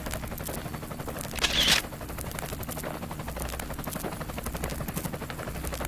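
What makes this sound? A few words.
siren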